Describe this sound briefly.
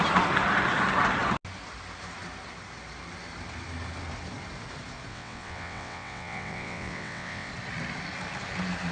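Model train running along the layout's track: wheels rumbling on the rails with a low electric-motor hum.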